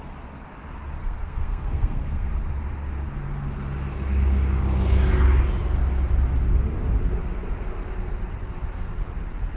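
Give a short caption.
A car passing close by on a city street.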